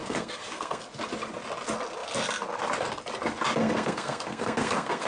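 Cardboard toy boxes being handled and opened: a busy run of irregular rustles, flap scrapes and small knocks against the table.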